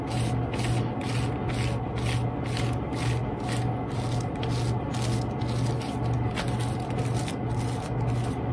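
A foam brush swept back and forth over copy paper, spreading watered-down tacky glue, in a steady rhythm of soft rubbing strokes, two or three a second.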